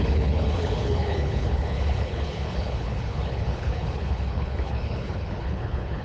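Freight train of autorack cars rolling away on the track, a low rumble of wheels on rail that slowly fades as the train recedes.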